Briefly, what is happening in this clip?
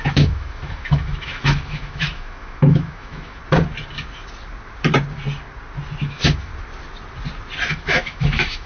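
Gloved hands opening a cardboard trading-card box and handling its lid, a paper insert and a plastic graded card slab: an irregular run of sharp knocks and taps with paper and cardboard rustling between them.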